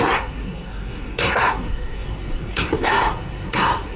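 A metal spatula stirring a pan of dal, clinking and scraping against the pan in strokes about every second or so.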